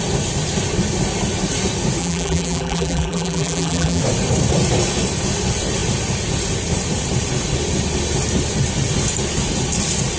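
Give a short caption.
Running noise of a moving train heard from aboard: a steady rumble of wheels on the track.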